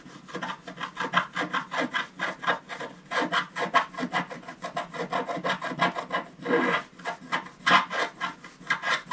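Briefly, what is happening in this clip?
Wooden stylus scratching the black coating off a scratch-art card in quick, repeated short strokes, pausing briefly now and then.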